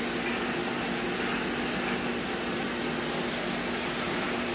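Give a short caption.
Tritech airless paint sprayer running steadily, a constant hum under the hiss of the spray gun atomizing coating.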